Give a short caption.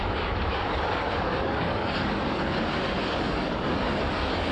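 Airbus A380 four-engine jet airliner after touchdown: its engines give a steady loud rushing noise with a high whine on top.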